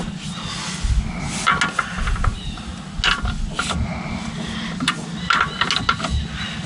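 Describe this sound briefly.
Hand tools clicking and clinking on metal as the variable-speed pulley's cylinder is threaded in on a combine.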